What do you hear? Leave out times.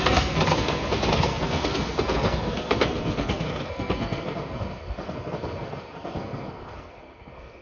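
JR Shikoku 8600 series electric limited express train passing at speed. It grows louder as it approaches.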